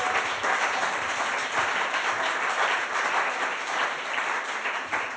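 Audience applauding: dense clapping from many hands, tapering off near the end.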